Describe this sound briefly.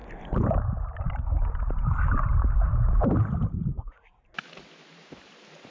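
Water sloshing and splashing right at the microphone, with loud rumbling knocks of the camera being handled.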